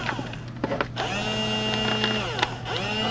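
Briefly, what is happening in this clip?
Small electric motor of an RC Sherman tank's gun-elevation drive whirring in three short runs, each spinning up and winding down.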